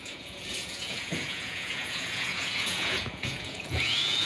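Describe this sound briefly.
Restroom fixtures of a Long Island Rail Road M7 railcar.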